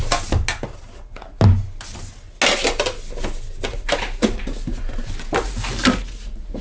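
Cardboard trading-card box being handled and opened: a series of light knocks and clicks, a sharper knock about one and a half seconds in, and a short scraping rustle of cardboard sliding about a second later.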